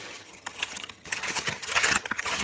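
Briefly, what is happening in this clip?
Brown packing paper crumpling and crinkling as polish boxes are unwrapped.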